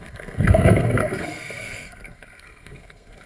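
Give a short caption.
Scuba regulator exhaust bubbles from a diver breathing out underwater, heard close.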